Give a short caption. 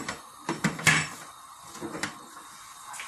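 Glass pan lid being set onto a frying pan of chopped peppers.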